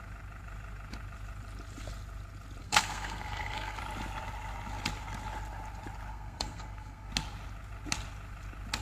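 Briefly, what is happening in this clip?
Wind buffeting the microphone in a low, steady rumble. About a dozen sharp clicks and knocks are scattered through it.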